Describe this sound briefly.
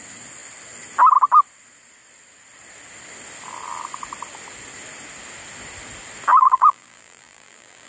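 Caged zebra dove (perkutut) lure bird singing.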